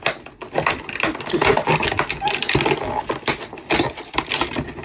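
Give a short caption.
Rustling, crinkling and a rapid, irregular run of small clicks from a cardboard advent calendar and its packaging being handled as a door is opened and the toy taken out.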